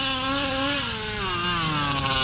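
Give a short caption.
Two-stroke big-bore engine of a large-scale gas RC car revving.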